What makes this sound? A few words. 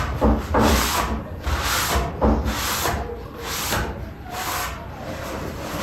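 cloth on wood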